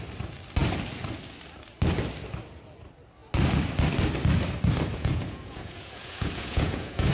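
Fireworks going off in loud bangs, each dying away over a second or so: single bangs about every second and a half, then a dense run of rapid bangs from about three and a half seconds in.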